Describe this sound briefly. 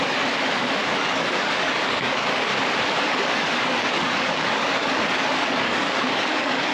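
Creek water rushing and splashing over sandstone ledges in small cascades.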